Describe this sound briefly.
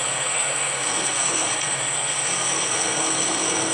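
Milling machine spindle running with a steady high whine while an end mill cuts a cam lobe on a silver-steel camshaft.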